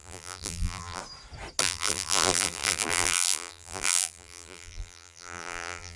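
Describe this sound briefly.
Steel bricklaying trowel scraping wet mortar off the joints and faces of stone blocks while laying a stone wall, in short irregular strokes with sharp knocks of trowel and stone.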